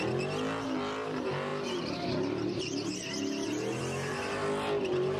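Fourth-generation Chevrolet Camaro doing donuts: the engine is held at high revs, its pitch swinging up and down, over the screech of spinning tires on pavement.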